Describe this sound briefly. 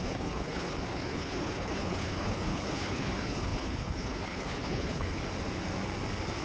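Paramotor engine and caged propeller running steadily at cruise power in flight, a constant drone under a steady rushing noise.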